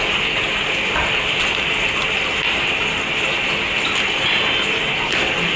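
Hands working a small plant cutting and its potting soil out of a seed tray in a cardboard box: faint crackling and rustling of soil, plastic and cardboard, with a few small clicks, the sharpest about two and a half seconds in, over a steady hiss.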